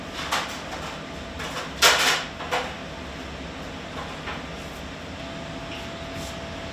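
Steady hum of commercial kitchen equipment, with a few brief handling noises of food wrapping and utensils; the loudest comes about one and a half seconds in, and two shorter ones fall just before and just after it.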